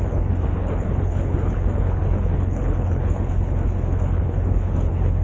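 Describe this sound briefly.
A boat's engine running steadily while the boat is under way, heard as a constant low rumble.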